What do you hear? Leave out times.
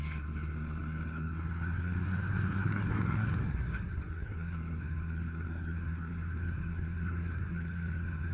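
Yamaha V-Star 950's V-twin engine running on the road, heard muffled through a GoPro's sealed waterproof housing. The engine pitch climbs steadily as the bike accelerates.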